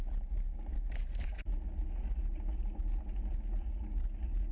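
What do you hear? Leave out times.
A motor vehicle running steadily, with a heavy low rumble and a steady hum.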